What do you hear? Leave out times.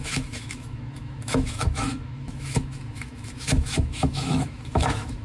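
Kitchen knife chopping cabbage on a wooden cutting board.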